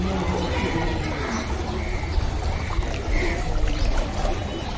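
Muddy floodwater running through a street in a steady rush.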